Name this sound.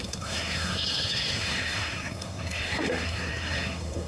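fishing reel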